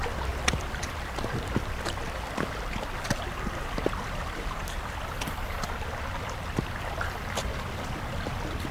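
Footsteps and a horse's hooves crunching on a gravel track at a walking pace: irregular small crunches over a steady rushing noise and a low rumble.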